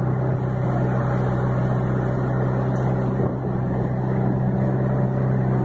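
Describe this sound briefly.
Engine of a wooden river passenger boat running steadily at cruising speed, a constant low drone heard from inside the open cabin, over a rushing noise.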